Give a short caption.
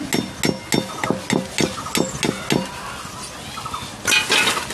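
A metal ladle clinks sharply against the rim of an iron wok about a dozen times in quick succession, knocking the oil off a batch of fried potato shreds. Two more knocks follow.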